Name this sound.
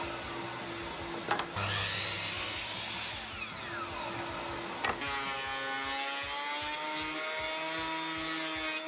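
woodworking machine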